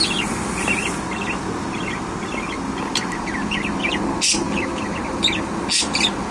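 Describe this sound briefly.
Budgerigars chirping and chattering.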